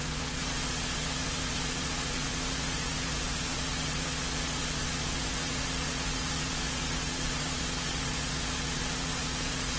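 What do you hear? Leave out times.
Steady, unchanging hiss with a low hum underneath and no distinct events: background room and recording noise.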